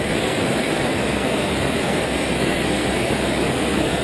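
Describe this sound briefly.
de Havilland Tiger Moth biplane in flight, its four-cylinder Gipsy Major engine and propeller running steadily under a loud rush of wind over a camera mounted out on the wing.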